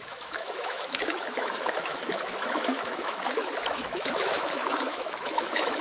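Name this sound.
river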